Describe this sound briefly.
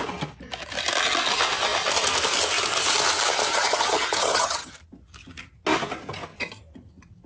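Small hard candies such as Runts and Red Hots poured out of cardboard boxes, rattling onto a heap of candy and plastic balls in a toilet bowl, in several pours with short pauses between.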